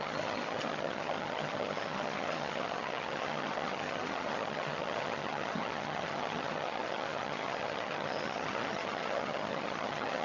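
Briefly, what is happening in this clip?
River water flowing with a steady rushing hiss.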